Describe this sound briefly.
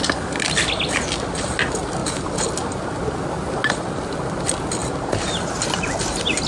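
Outdoor cooking sounds.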